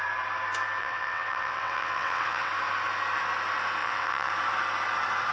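H0 model of an ÖBB 2043 diesel locomotive running along the track, a steady whirring with a faint whine that slowly gets louder as it approaches. A single brief click about a second in.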